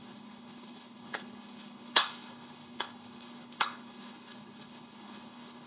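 A few sharp clicks and taps, the loudest about one and a half seconds in, as hands wearing bangles work dough in a glass bowl of flour, over a steady low hum.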